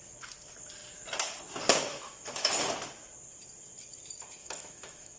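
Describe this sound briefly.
Metal parts and loose bolts clinking and knocking on a steel workbench as a diesel injection pump is handled.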